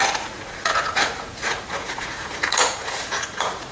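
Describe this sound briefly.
Thin kraft cardboard being folded and handled: irregular rustling and rubbing, with many sharp clicks and snaps as the box's flaps and rounded tabs are pressed and tucked into place.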